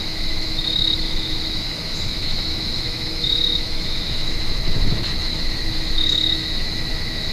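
Steady high-pitched chorus of crickets and other insects, with a slightly louder chirp repeating about every two and a half seconds. A brief low rumble rises about four and a half seconds in.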